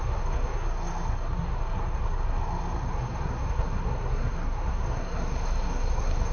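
Steady rumble and hum inside a SEPTA Regional Rail passenger car, with several short hisses. About five and a half seconds in, a high, steady whine joins.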